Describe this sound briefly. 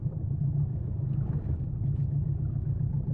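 Yamaha 30 hp outboard motor running steadily under way, a low even drone.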